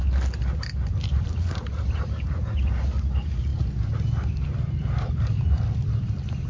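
Knife scraping and lifting grilled shrimp out of a charred watermelon shell onto a metal tray, with scattered clicks and scrapes, over a steady low rumble.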